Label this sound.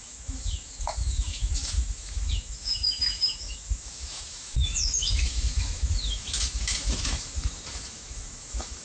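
bird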